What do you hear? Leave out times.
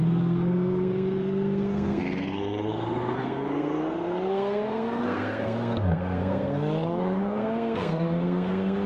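Audi RS3 sedan's turbocharged five-cylinder engine, with the ABT RS3-R tune, accelerating hard. The pitch climbs and drops with each upshift, over and over, with sharp cracks at several of the shifts.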